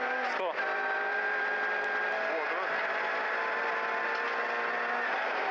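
VAZ 2108 rally car's four-cylinder engine running at high, steady revs under full throttle, heard from inside the cabin. Its pitch dips briefly less than half a second in, then holds level and eases slightly near the end.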